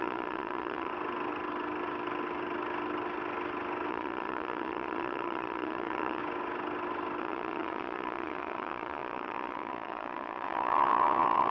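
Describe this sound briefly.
Steady hum of workshop machinery running.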